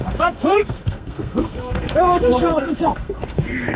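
Men's voices shouting short calls, two early and then a run of them in the middle, over the thudding of horses' hooves milling on dirt ground.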